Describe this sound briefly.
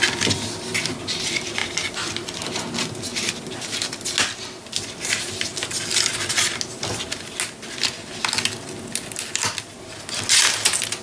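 Cardstock strips and paper being handled, slid and pressed down on a cutting mat: irregular light taps, clicks and paper rustles.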